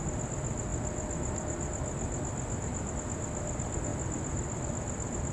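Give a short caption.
Crickets trilling steadily and high-pitched at night, over a constant low rumble.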